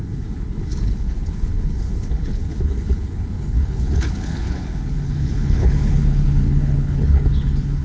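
Low rumble of street and vehicle noise, with a steady engine hum setting in about halfway through and holding on.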